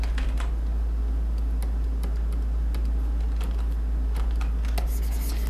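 Computer keyboard keys clicking now and then, irregular single keystrokes like hotkey presses, over a steady low hum.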